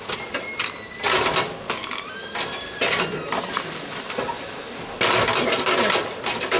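Green sheet-metal school locker being handled: scattered clicks and knocks of the perforated door, latch and the things inside, then a dense run of loud metal clattering about four and a half seconds in as the door is shut.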